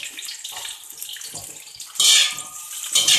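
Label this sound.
frying fish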